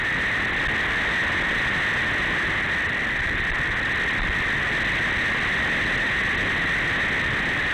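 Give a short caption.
A vehicle driving at a steady speed: a loud, even rush of wind and engine noise on the microphone, holding without change.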